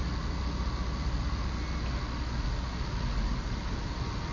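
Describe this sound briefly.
Kubota SVL95-2S compact track loader's diesel engine running steadily with its forestry mulcher attached.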